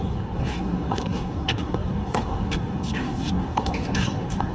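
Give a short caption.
Tennis rally.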